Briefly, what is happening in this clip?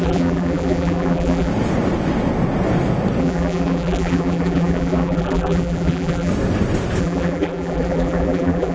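Tram running along the track, heard from inside the car: a steady rumble of wheels on rails, with scattered clicks and knocks at the rail joints.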